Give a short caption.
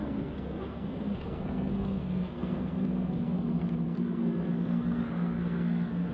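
Boat motor running on the water, with wind buffeting the microphone.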